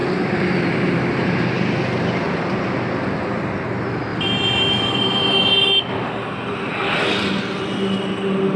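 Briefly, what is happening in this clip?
Tata LPT 1109 cargo truck's diesel engine running steadily, with road noise.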